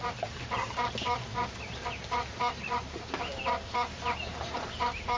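A bird calling with a rapid run of short clucks, about three or four a second.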